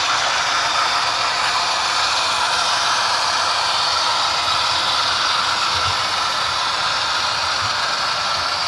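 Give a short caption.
HO scale model freight train rolling past: a steady whirring rattle of many small metal wheels on the track as a long string of tank cars goes by, gradually getting quieter.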